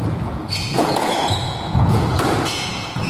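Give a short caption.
Squash rally: the ball is struck by rackets and cracks off the court walls in a quick run of sharp impacts, echoing in the court, with short high squeaks of shoes on the wooden floor.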